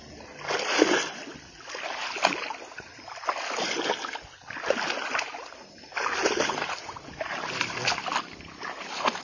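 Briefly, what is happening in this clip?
People wading through shin-deep floodwater in a flooded rice paddy.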